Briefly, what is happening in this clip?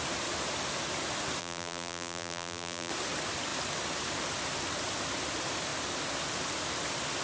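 Small two-tiered waterfall on a river, water pouring over two rock ledges into a churning pool: a steady, even rush of falling water that does not change.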